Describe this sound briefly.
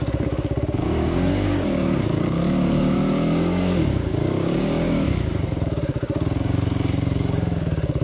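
Dirt bike engine running and revved up and down again and again on a steep, rocky climb.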